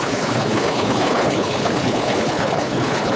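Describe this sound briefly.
Gauge 1 model train rolling past, its wheels clattering over the track in a steady rumble.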